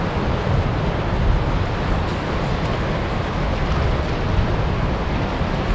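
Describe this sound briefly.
Sea waves washing and breaking against a shore of black volcanic rock, with wind buffeting the microphone.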